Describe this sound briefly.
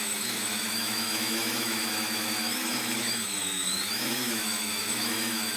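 Tricopter's electric motors and propellers buzzing close up, heard from a phone mounted on the craft. The pitch wavers up and down with throttle changes and drops briefly a few times before climbing back, with a thin steady whine above it.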